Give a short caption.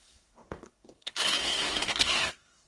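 Packed snow being scraped and swept off a wooden beam in repeated rubbing strokes.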